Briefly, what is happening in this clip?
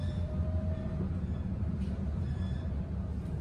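Interior of a ČKD KT8D5R.N2P articulated tram running along the street: a steady low rumble of wheels on rails.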